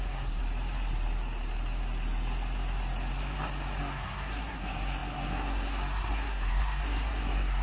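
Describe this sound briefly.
Diesel engines of loaded Tata tipper trucks running as they drive past on a dirt track. The sound grows louder as a truck approaches and is loudest.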